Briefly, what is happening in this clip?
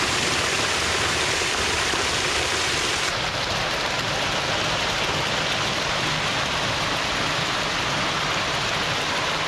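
Wet concrete pouring off a ready-mix truck's chute into insulated concrete forms, a steady rushing wash like running water.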